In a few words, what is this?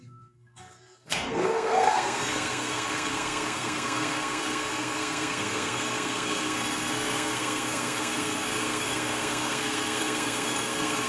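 lathe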